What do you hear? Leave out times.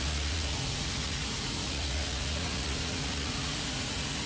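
Kärcher K4 electric pressure washer running, its motor and pump humming under the hiss of the dirt blaster lance's jet spraying paving.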